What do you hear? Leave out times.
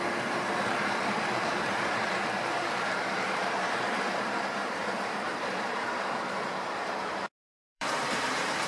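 Model trains running on a layout: a steady rolling noise of wheels on the track with a faint high motor whine.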